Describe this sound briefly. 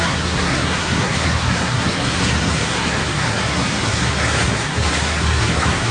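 Small tour boat's engine running steadily at low speed, with water rushing and lapping around the hull.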